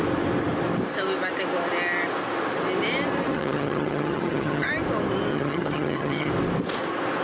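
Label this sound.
car interior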